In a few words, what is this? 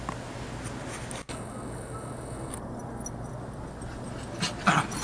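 dog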